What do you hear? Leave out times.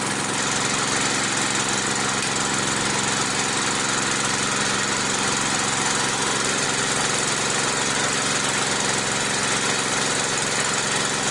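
An automated sheep dip machine running: a small engine drones steadily at one constant speed throughout.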